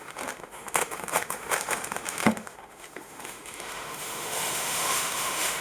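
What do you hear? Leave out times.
A plastic bag of rice crinkling as it is handled.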